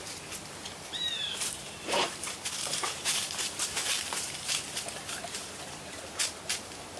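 Scattered light clicks and taps of hands working at the top of a small portable generator, the sharpest about two seconds in. One short bird call comes about a second in.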